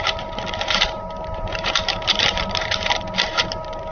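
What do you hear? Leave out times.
Stickerless Valk 3 speedcube being turned rapidly by hand: fast runs of plastic clicking and clacking as the layers snap round, broken by short pauses.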